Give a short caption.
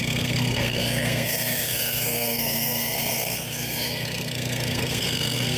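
Gasoline engine of a Timbery M100 portable bandsaw mill running steadily, with two short spells of hissing over it.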